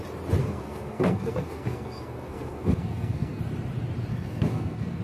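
A few knocks and thuds from a door and hurried footsteps in a small room, then a steady low rumble of street traffic with a scooter riding by.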